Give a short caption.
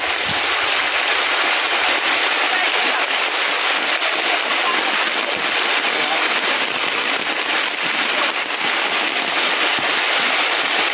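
Heavy rain falling steadily in a dense, even hiss.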